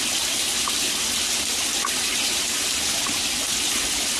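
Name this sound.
stream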